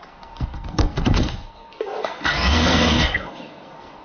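Small FPV drone crashing: a quick run of knocks and clatter as it hits, then a loud burst of motor and propeller buzz lasting under a second that winds down with a falling pitch.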